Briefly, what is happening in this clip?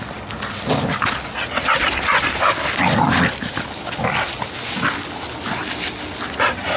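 Two dogs play-fighting, with irregular bursts of dog sounds and scuffling.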